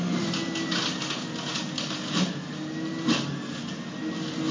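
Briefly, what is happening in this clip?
Electric juicer running with its steady motor hum and whine, shredding carrots, with short crunching bursts each time a carrot is pressed down the feed chute.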